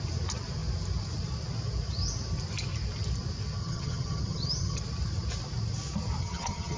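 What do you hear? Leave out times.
Outdoor forest ambience: a steady high insect drone.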